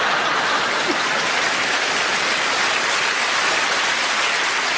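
Studio audience applauding steadily in response to a comedy punchline.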